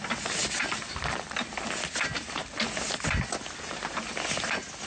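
Hydraulic trolley jack being pumped by its handle to lift a car: a string of short clicks and knocks, about one or two a second, with a couple of dull thumps.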